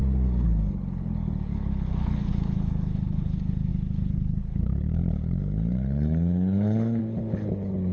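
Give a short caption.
Volkswagen GTI engine heard through a 3-inch Megan Racing catback exhaust while driving, its pitch climbing and falling again and again as the car accelerates and the revs drop.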